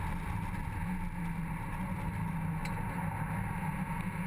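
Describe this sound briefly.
Mazda MX-5 cup racer's four-cylinder engine running hard on track, heard from inside the open cockpit along with rushing wind. The engine note falls and climbs again several times.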